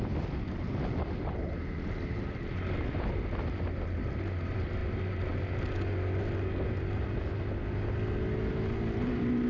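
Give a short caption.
A vehicle engine running steadily while travelling at speed, its pitch shifting a little, with wind rushing over the microphone.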